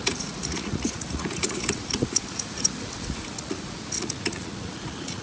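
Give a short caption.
Light metallic clinks and ticks, irregular and scattered, from a slotted steel strap, a bolt and a nut being handled and fitted by hand against a lawn mower's tubular steel handle.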